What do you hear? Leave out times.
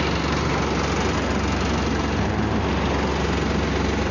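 Kubota GL21 compact tractor's diesel engine running steadily while the tractor is driven.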